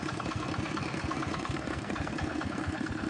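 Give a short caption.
Small engine running steadily, driving a belt-driven sugarcane crusher whose steel rollers squeeze the cane.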